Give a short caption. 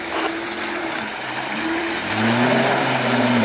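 Jeep Wrangler JK's engine revving up and down as it drives through a shallow icy river ford, with water and slush splashing around the tyres.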